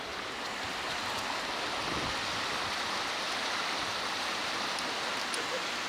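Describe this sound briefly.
Steady rushing of flowing river water, an even hiss with little low rumble.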